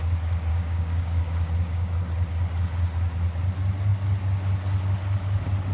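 Motorboat engine running steadily while towing a tube, its low hum rising slightly in pitch about three and a half seconds in as the boat speeds up.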